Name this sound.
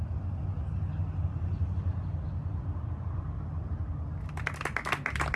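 clapping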